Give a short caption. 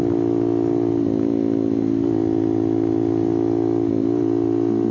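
Honda Grom's single-cylinder engine running at a steady pitch under way on a track, heard from a helmet-mounted camera.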